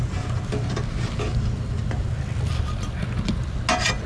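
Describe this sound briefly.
Perforated steel spatula scraping and tapping on a Blackstone griddle's flat-top and against a plate: a handful of sharp scrapes and clicks.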